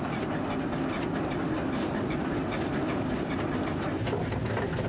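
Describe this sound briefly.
Narrow-gauge Henschel steam locomotive's whistle blown.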